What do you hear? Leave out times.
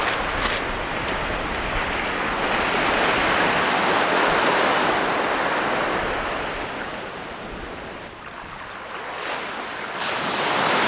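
Sea surf washing onto a beach.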